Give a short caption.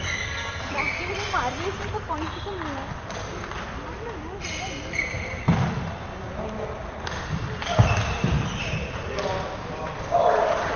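Indistinct voices echoing in a large sports hall, with a few scattered thumps.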